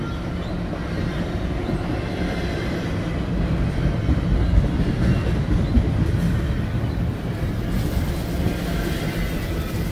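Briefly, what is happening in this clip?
Double-stack container well cars of an intermodal freight train rolling past close by: a steady rumble of steel wheels on rail with clicking over the joints and faint thin squeals at times.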